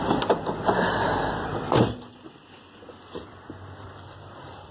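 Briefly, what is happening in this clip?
Rain noise coming in through an open van door.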